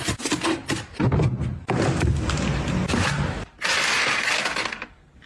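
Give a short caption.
Plastic jelly pouches and cups dropping into a plastic fridge drawer, a busy clatter of small thuds and clicks with packaging crinkling.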